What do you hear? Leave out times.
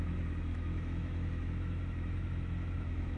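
Car engine idling steadily, heard from inside the stationary car.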